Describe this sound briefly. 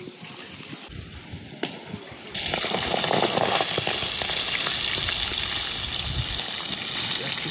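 Hot oil sizzling as chicken fries.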